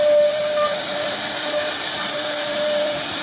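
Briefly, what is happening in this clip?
CNC router spindle whining steadily as its bit carves a wooden door panel, with a hiss of wood being cut.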